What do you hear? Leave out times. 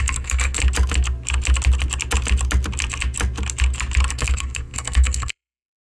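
Fast typing on a computer keyboard.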